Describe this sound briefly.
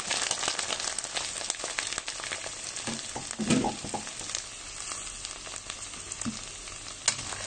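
Chopped onion, green chilli and sliced vegetables sizzling in hot oil in a frying pan, with a metal spatula stirring and scraping against the pan in clusters of clicks and knocks.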